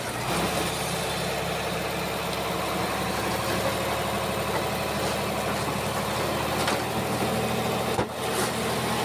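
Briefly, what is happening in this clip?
Small Komatsu crawler bulldozer's diesel engine running steadily while working dirt, its note dipping briefly a few times.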